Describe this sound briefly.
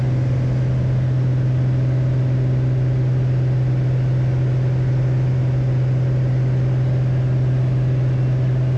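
Engine and propeller of a single-engine light high-wing plane droning loudly inside the cabin: a steady deep hum with overtones, at full power through the takeoff roll and climb.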